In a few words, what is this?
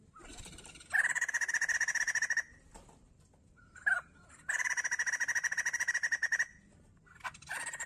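laughingthrush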